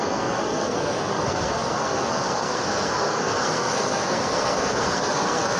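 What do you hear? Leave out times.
Heavy storm swell breaking on a beach: a steady wash of surf.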